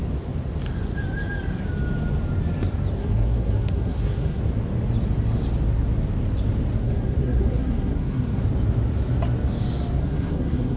Ukraine / Vinnytsia / project Alley 12,7 / sound #2 / fishermen